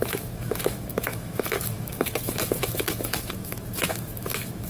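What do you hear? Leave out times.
Metal spoon stirring shaving foam into a slime mixture in a plastic cup.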